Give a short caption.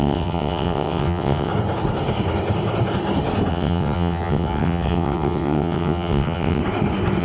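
LGB G-scale model train running steadily along its garden-railway track, heard close up from a camera riding on the train: an even rumble of wheels on rail and the drive.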